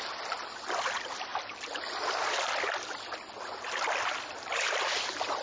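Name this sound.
waves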